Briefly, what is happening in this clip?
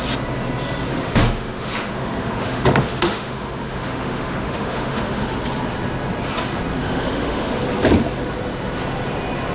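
Pizza-kitchen work sounds.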